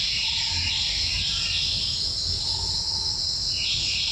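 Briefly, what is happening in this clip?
Steady, high-pitched drone of forest insects.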